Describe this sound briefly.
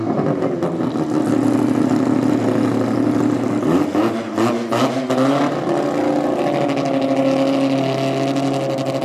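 Rotary engine of a naturally aspirated Toyota Starlet drag car.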